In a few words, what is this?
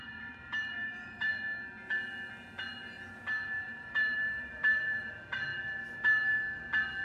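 crossing bell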